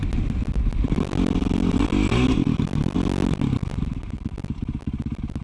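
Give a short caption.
Dirt bike engine running and revving up and down again and again as the bike is ridden, heard close up from a camera mounted on the bike.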